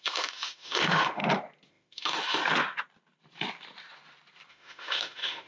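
Gloves being pulled off the hands: about five short rustling, peeling bursts a second or so apart.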